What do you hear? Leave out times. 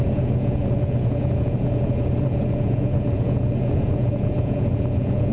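Class 14 diesel-hydraulic locomotive's Paxman Ventura V6 diesel engine running steadily as the locomotive travels along the line, heard loud from inside its cab. The deep engine sound holds at an even pitch and level throughout.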